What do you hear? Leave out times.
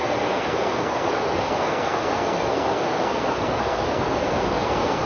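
Steady rush of water from a FlowRider sheet-wave surf machine, its pumped water flowing in a thin sheet up the curved slope with no rider on it.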